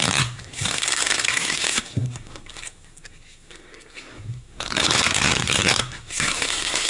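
Deck of tarot cards being shuffled by hand, in four bursts of shuffling noise: two close together at the start, two more about four and a half seconds in.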